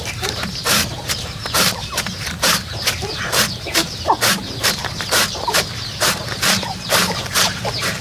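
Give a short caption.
Large knife chopping a banana stem into thin slices on a wooden log.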